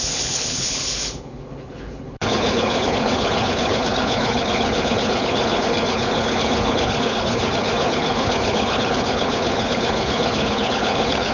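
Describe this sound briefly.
Gravity-feed paint spray gun spraying clear coat.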